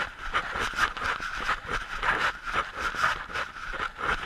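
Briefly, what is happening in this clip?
A hiker's footsteps on a dirt forest trail, with clothing and gear rubbing close to the camera.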